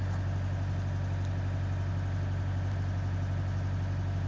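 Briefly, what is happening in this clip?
Electric gear motor of a garri frying machine running with a steady low hum.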